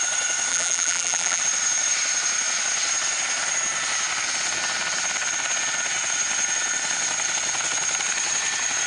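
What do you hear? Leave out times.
Military helicopters, a CH-47 Chinook and UH-60 Black Hawks, running on the ground with rotors turning: a loud, steady rush of rotor and engine noise with a constant high-pitched whine.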